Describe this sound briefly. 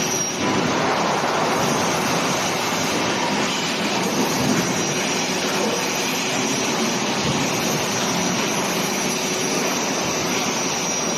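Angle grinder grinding a welded steel-rod frame: a steady rushing hiss with a thin high whine.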